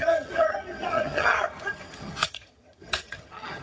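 Raised voices, then about two and a half seconds in a quick string of sharp pops: shots fired in a police training scenario at a role-player holding a gun.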